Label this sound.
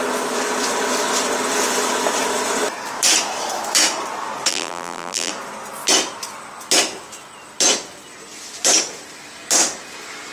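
hammer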